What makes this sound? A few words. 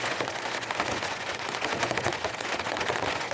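rain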